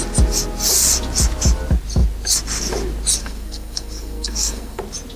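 Black felt-tip marker drawing quick short strokes on paper, very faint, about a dozen flicks that thin out after the middle.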